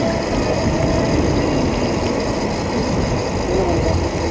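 Wind buffeting the microphone of a camera on a moving bicycle: a loud, steady rumbling rush.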